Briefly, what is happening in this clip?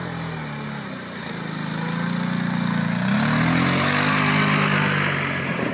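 ATV engine revving up and down as the quad drives through shallow water, its pitch rising and falling.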